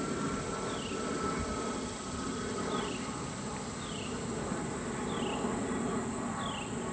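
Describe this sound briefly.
Shallow river water running over rocks, with insects chirping.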